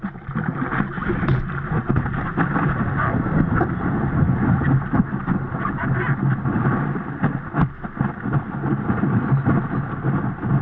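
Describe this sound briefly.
Whitewater rushing and splashing around a surfboard riding a wave, heard close up from a camera mounted on the board's nose, with irregular splashes throughout.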